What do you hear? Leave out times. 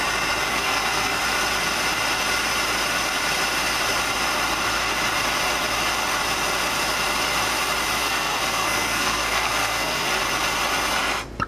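MAPP gas torch flame hissing steadily, with faint steady tones through it, as it plays on a die-cast lock body.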